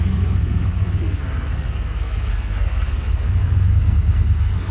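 A car driving along a flooded road, heard from inside the cabin: a steady low engine and road rumble with a hiss above it, swelling slightly around four seconds in.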